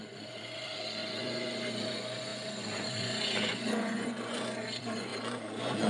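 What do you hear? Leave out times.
Electric coconut grater running: its motor hums steadily while a coconut half is pressed against the spinning serrated grating head, giving a rough rasping scrape that swells and eases as the coconut is pushed on.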